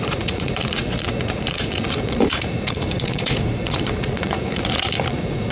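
Hard plastic parts of a Transformers action figure clicking and rattling as they are handled and pressed together, a scatter of small irregular clicks with two louder snaps around the middle.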